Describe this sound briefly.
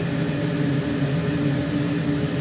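Steady low rumbling hum from a stovetop pot of chicken and broth at a rolling boil.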